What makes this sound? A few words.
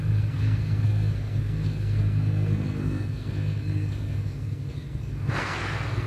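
motorcycle engine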